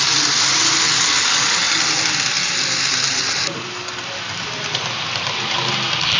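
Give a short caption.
Model trains running on a layout's track: a steady rushing noise of small wheels on rails and electric motors.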